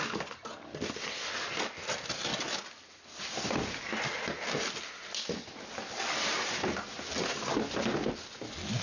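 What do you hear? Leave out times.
A cardboard shipping box being opened by hand: flaps pulled back and scraping, with plastic wrapping and packing paper rustling and crinkling, and irregular handling knocks and scrapes throughout.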